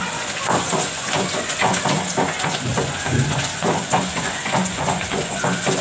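Chopped onions and green chillies frying in hot oil in a kadai, a steady sizzle with frequent small crackles, stirred with a wooden spatula.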